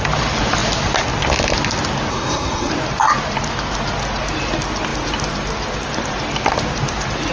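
Kitten chewing and licking soft food from a plate: faint wet mouth clicks, with a few sharper clicks a couple of seconds apart.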